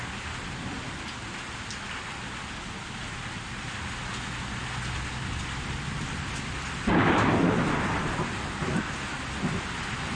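Steady heavy rain, with a sudden crack of thunder about six and a half seconds in that rumbles off over a second or two, followed by two smaller cracks.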